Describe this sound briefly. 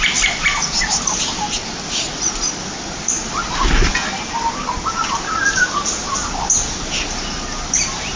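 Several small birds chirping and calling, short scattered chirps overlapping one another, with a few dull low thumps in between.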